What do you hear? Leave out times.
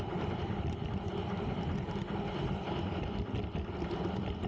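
LGB G-scale model train of a Saxon IV K narrow-gauge steam locomotive rolling steadily along garden-railway track, heard close up from a camera riding on the train: a continuous rumbling clatter of small wheels on the rails.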